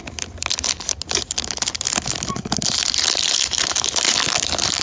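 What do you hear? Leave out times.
Foil trading-card pack wrapper crinkling and being torn open by hand.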